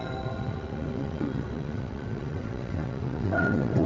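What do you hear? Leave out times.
Onboard sound of a JR 281 series Haruka limited express train running and gathering speed. Early on, a set of electric motor whine tones climbs in steps.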